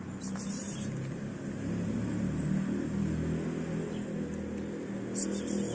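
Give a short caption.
Low engine rumble of a motor vehicle, growing louder.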